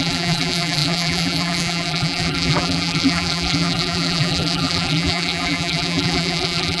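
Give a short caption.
Steady hiss and low hum of a lit gas stove burner under a pot of simmering soup.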